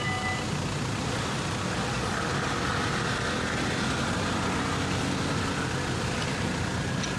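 Level-crossing warning bells ringing, cutting off just under half a second in as the crossing clears. Then a steady rumble of road traffic while the barriers rise.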